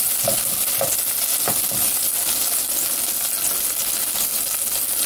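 Chopped onion sizzling in olive oil in a saucepan over medium heat. A spatula stirs and knocks against the pan a few times in the first two seconds, then the sizzle carries on steadily.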